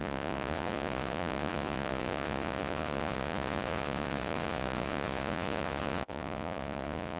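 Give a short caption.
Steady loud rushing of a river flowing through a gorge below a bridge.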